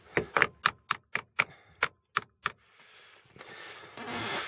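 Hammer tapping a loosened car-door lock striker plate, about ten sharp metal knocks at roughly four a second. The striker is being knocked up and inward so that a sagging door will latch.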